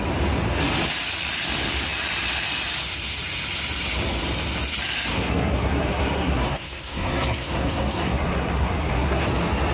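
Oxy-fuel cutting torch hissing as it flame-cuts a curve through steel plate. The hiss swells louder and brighter twice, for several seconds from about half a second in, and again briefly about six seconds in.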